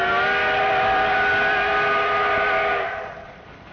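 Steam locomotive whistle: one long, steady blast that fades out about three seconds in.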